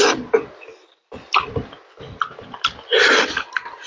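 Close-up eating sounds: bites into a soft food, with wet mouth noises and chewing. There are two longer, loud noisy bursts, one near the start and one near the end, and shorter sharp clicks in between.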